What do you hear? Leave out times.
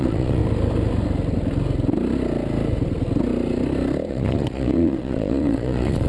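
Dirt bike engine revving up and down over and over as the throttle is opened and closed.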